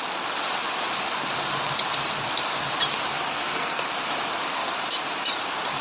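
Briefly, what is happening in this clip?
Aromatics stir-frying in hot oil in a wok: a steady sizzling hiss.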